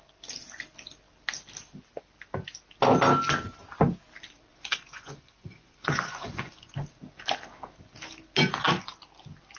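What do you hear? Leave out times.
Fork stirring a thin gram-flour batter in a glass bowl: irregular wet squelches with sharp clicks of the fork against the glass.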